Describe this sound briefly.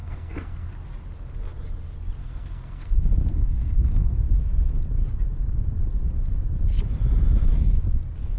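Wind buffeting the microphone.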